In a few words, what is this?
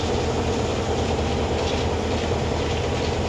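flour mill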